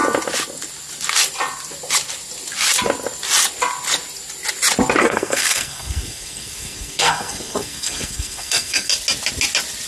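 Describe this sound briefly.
Cooking over a fire: a utensil knocking and scraping in a pan over a faint steady frying sizzle.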